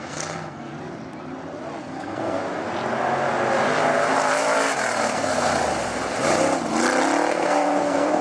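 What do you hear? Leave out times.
Dirt modified race car's V8 engine running hard on a qualifying lap.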